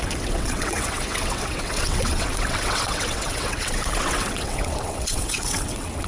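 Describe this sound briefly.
Steady wind rumble on the microphone over the sound of open water.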